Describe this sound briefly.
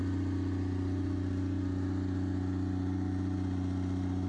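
Tracked asphalt paver's diesel engine running at a steady speed as the machine creeps onto a lowboy trailer: a loud, even, low hum that hardly changes.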